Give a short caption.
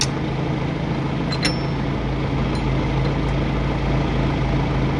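Tractor engine idling steadily.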